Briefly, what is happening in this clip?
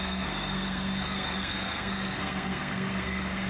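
Steady drone of machinery running, a constant low hum with a thin high whine above it, unchanging throughout.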